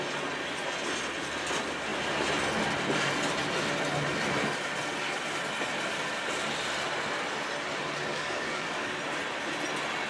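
Covered hopper cars of a freight train rolling past close by, their steel wheels running on the rails in a steady rolling noise that is a little louder from about one and a half to four and a half seconds in.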